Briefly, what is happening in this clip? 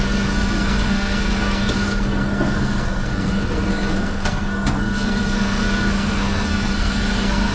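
Sawmill headrig machinery running: a band saw and a Cleerman log carriage, a loud steady industrial drone with a constant hum.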